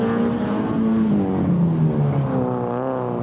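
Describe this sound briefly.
Renault Clio's engine revving up and falling back over and over as the car is driven hard through a tight cone-and-tyre-stack course, with tyres squealing on the tarmac at times.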